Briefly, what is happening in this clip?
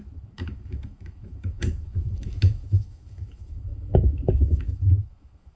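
Handle nut on a Penn International II 50T reel being tightened with a flat metal reel wrench: irregular metal clicks and knocks as the wrench seats and turns on the nut, over low handling rumble.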